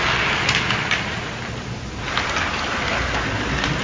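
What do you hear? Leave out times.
HO scale model freight train rolling along sectional track: a steady whir with many small clicks from the wheels on the rails.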